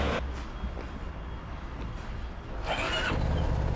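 Motorcycle engine idling with a low steady hum. It fades for a few seconds and then comes back louder, with a brief wavering pitched sound, like a short voice or cry, just before it does.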